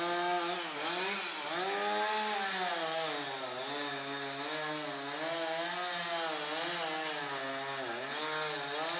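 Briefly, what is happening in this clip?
Two-stroke chainsaw at high revs cutting into a palm trunk, its engine note dipping and rising as the chain loads up and clears.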